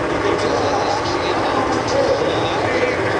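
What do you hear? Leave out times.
Caterpillar diesel engine of a late-1950s FWD Wagner four-wheel-drive tractor running steadily, with no revving, as the tractor sits and manoeuvres after its pull.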